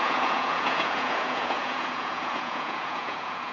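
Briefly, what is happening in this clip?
Kanto Railway Joso Line diesel railcar passing on the track.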